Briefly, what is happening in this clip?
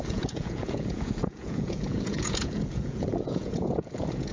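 Mountain bike riding fast down a dirt forest trail: wind rushing over the camera's microphone and tyres rumbling on the ground, with occasional sharp knocks and rattles from the bike over bumps.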